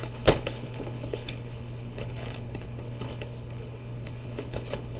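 Cardboard and plastic packaging rustling and clicking as an action figure is put back into its box, with one sharper knock about half a second in. A steady low hum runs underneath.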